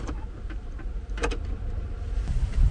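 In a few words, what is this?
rice washing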